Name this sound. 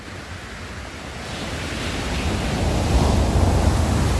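rushing noise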